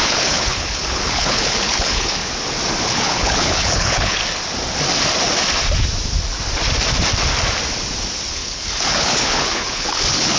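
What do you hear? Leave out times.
Small waves washing in at the shore.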